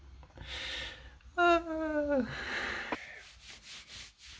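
A man draws a breath, then lets out a voiced sigh of about a second that falls in pitch, followed by a breathy exhale: a contented, full-stomach sigh.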